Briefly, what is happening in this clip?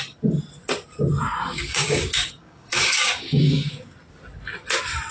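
Kitchen knife slicing a tomato on a steel plate.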